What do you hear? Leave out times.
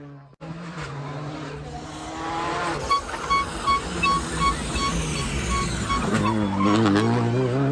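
Rally car engines at full throttle on a tarmac special stage, pitch climbing and dropping through gear changes as the cars come past.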